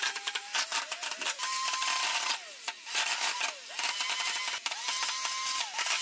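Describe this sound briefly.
Homemade toothpick gun's small DC motor whining as it spins its launching disc, with rapid, irregular clicks as toothpicks are fired into a foam wall.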